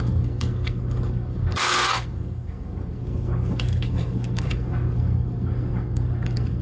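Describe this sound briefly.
Hard plastic clicks and knocks as a cordless tool's battery pack is handled and fitted onto the trimmer, over a low steady hum.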